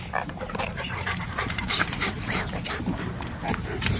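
A dog panting, faint, with scattered small clicks and rustles.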